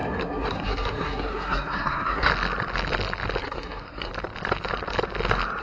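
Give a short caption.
Wind buffeting the microphone over tyre and street noise while riding a bicycle.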